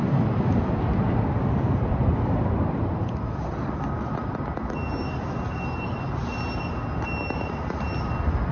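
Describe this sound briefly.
Portland Aerial Tram cabin pulling out of the station: a steady low rumble and hiss from the car and its haul cables.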